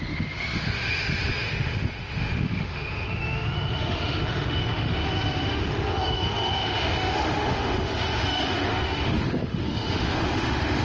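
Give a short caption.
Bombardier CRJ-700's two rear-mounted GE CF34 turbofans spooling up to take-off thrust.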